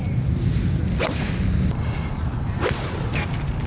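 A golf club striking a ball on a tee shot, heard as a sharp crack. There is another short crack about a second and a half before it, over a faint low rumble.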